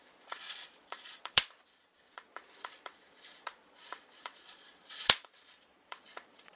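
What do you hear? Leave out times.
Electric flyswatter racket crackling and snapping as it zaps.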